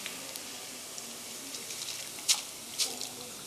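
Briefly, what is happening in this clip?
Hot oil sizzling softly as thick poha (flattened rice) fries in a steel kadai and is scooped out with a metal slotted spoon.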